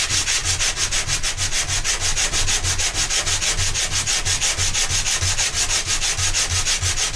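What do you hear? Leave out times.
A small wooden block being sanded by hand on a flat sandpaper board: rapid, even back-and-forth strokes of wood on sandpaper.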